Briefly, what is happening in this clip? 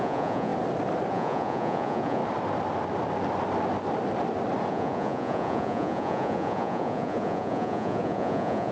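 Electric motor and propeller of a Dynam Hawk Sky RC plane running steadily in flight, recorded on board with wind rushing over the microphone.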